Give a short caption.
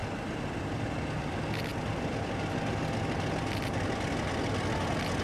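A pair of Class 50 diesel locomotives, 50007 'Hercules' and 50049 'Defiance', running with their English Electric 16-cylinder engines and getting steadily louder.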